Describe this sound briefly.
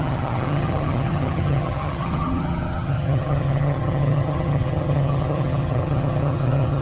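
A 2008 Goodman GSH13 heat pump's outdoor unit running in heat mode shortly after startup: a steady compressor and fan hum with a pulsing low drone.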